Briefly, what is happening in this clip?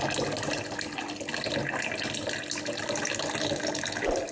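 Water steadily trickling and splashing from the spouts of a small tiered tabletop waterfall fountain into the basins below.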